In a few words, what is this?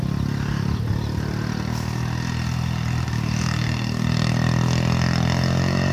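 engine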